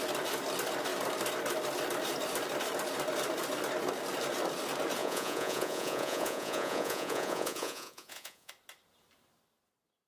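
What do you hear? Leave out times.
Homemade sawdust pellet mill running, pressing sawdust into pellets: a steady, loud mechanical whirring with a fine, fast clatter.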